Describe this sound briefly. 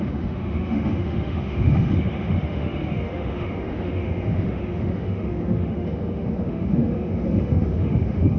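SM42 diesel shunting locomotive running as it rolls slowly along the track.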